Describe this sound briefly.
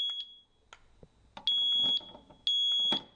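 Several fire alarm horns and horn/strobes sounding together in a system-wide alarm set off by a duct smoke detector.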